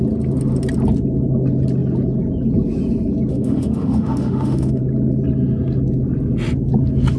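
Fishing reel being cranked against a heavy blue catfish, with scattered clicks from the reel, over a steady low hum.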